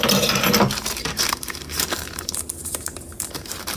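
Small clear plastic jewelry bag crinkling as fingers handle and open it. The crinkling is densest in the first second, then comes in lighter, scattered crackles.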